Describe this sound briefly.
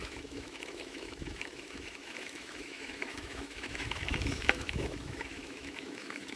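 Bicycle tyres rolling over a gravel trail: a steady crackling crunch full of fine ticks, with occasional low thumps as the bike goes over bumps.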